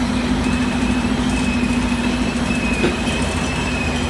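Linear glass-bottle liquid filling machine running: a steady motor hum, with a faint high whine that comes and goes and a light click about three seconds in.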